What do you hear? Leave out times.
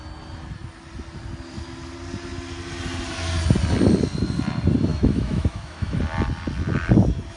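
Align T-Rex 550L Dominator electric RC helicopter flying overhead, its spinning rotor and motor heard as a whooshing sound with a high whine that rises and falls as it swoops past.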